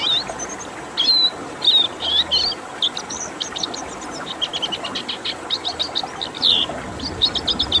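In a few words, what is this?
red siskin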